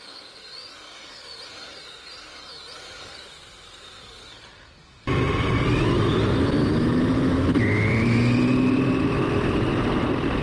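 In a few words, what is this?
model engine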